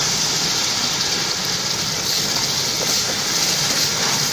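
Onion-tomato masala with oil and a little water sizzling steadily in a pot on the stove, an even hiss.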